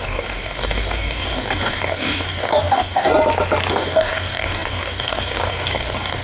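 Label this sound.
stones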